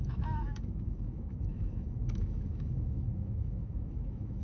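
Steady low rumble of road and engine noise inside a moving car, with a brief voice about half a second in.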